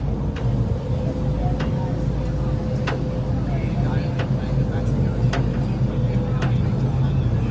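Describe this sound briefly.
A boat's engine running steadily under way, a constant low drone with a steady hum above it, heard from on board.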